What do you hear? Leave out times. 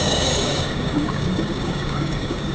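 Scuba diver breathing through a regulator underwater: a bubbling exhale.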